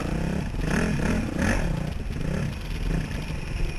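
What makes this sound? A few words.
dirt bike engine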